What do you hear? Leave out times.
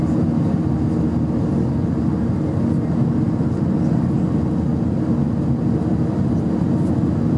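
Steady cabin noise of an Airbus A319 in the climb after takeoff, heard from a seat over the wing: the jet engines' low drone and the rush of air past the fuselage, with a steady low hum and no change in level.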